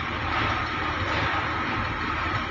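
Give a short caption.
Vibratory pile hammer running on top of a 1650 mm steel casing, driving it into the ground. A steady mechanical drone with rapid low pulsing and a steady high whine above it.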